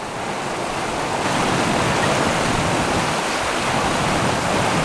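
Floodwater rushing, a steady even noise that swells a little over the first second or so.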